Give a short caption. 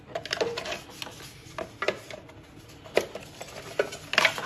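Plastic engine side cover on a Briggs and Stratton 250cc snowblower engine being fitted by hand.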